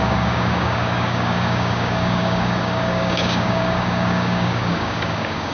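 Steady low engine hum over outdoor background noise, with a single sharp click of a putter striking a golf ball about three seconds in. The hum stops about four and a half seconds in, and the background changes abruptly near the end.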